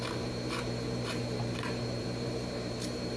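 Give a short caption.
Fabric scissors snipping through the knit polo-shirt fabric, trimming the seam allowance close to a fresh seam.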